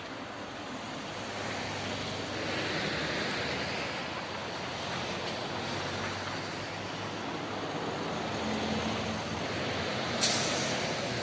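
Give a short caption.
Road traffic passing close by: cars, a bus and a van, a steady rush of engine and tyre noise that swells as each vehicle goes past.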